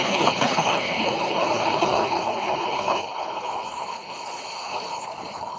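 Tail end of a passenger train rolling past on the rails, a steady wheel-and-rail rumble. About three seconds in it drops suddenly, leaving a fainter rushing noise as the train draws away.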